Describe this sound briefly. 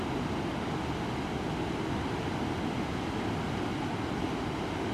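River water pouring over a low concrete weir and churning through whitewater rapids below it: a loud, steady rush that does not let up.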